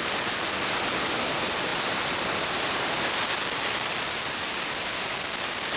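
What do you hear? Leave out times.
Home-built turbojet engine running at full throttle on a test stand: a loud, steady jet rush with a high turbine whine.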